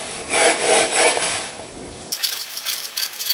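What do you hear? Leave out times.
Pencil scratching across plywood in runs of short strokes with pauses between, sketching an outline on the board; a few sharper ticks come just after the midpoint.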